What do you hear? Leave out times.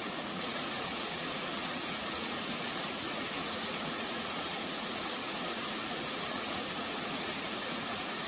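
Small waterfall splashing over boulders into a pool: a steady, even rush of water.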